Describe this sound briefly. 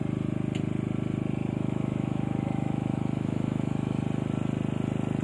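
A small engine running steadily at one speed, a low, even drone that does not change.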